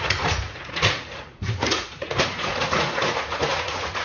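Paper posters being ripped down from a kitchen cabinet and crumpled: a dense, irregular run of crackling and rustling.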